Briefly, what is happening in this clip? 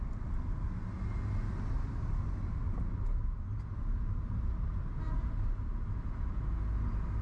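Steady road traffic noise of cars moving through slow city traffic: engines and tyres running, with a deep continuous rumble.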